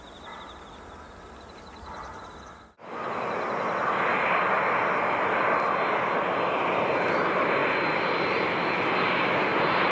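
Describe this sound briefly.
A twin-engine jet airliner taking off and climbing away in the distance, a steady low jet rumble slowly fading.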